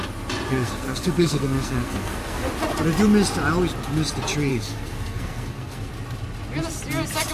Highland Square Mustard Seed Parking Lot, Akron, OH, USA - Busker in Mustard Seed Market Parking Lot
Busker and Akronite, George, performs in the parking lot of neighborhood grocery store, Mustard Seed Market. You will hear cars, shopping carts, and people interacting with George. A short interview with George follows.